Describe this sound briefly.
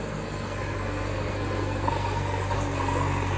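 Diesel engine of a JCB backhoe loader running steadily at a low, even pitch as the machine works in the mud.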